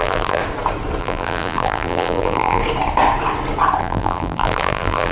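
French bulldog eating dry kibble from a bowl: faint, irregular crunching and light clicks of kibble against the bowl.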